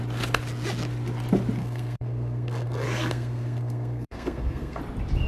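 Zipper of a mesh pet carrier bag being pulled shut, with a few sharp clicks of handling and a longer scratchy zip about two and a half seconds in, over a steady low hum. After an abrupt cut near the end, low knocks and rumble.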